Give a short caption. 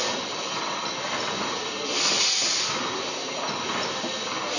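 Single-cylinder Corliss engine by Douglas & Grant turning slowly, with a steady mechanical running sound.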